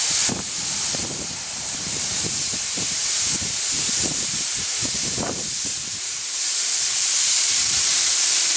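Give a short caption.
Steam locomotive standing in steam.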